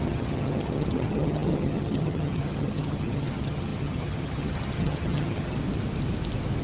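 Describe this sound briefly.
Steady rain falling.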